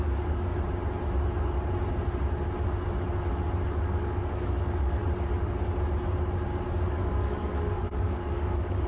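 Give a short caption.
Steady drone of ship's engine-room machinery: a deep rumble under a constant hum.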